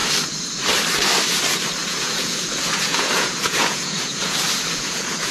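Crinkling rustle of a plastic tarp bundle being handled and carried, with footsteps scuffing on dry leaves and dirt, over a steady high background hiss.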